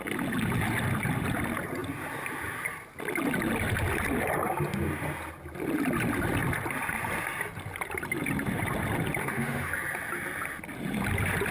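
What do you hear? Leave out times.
Scuba diver breathing through a regulator underwater.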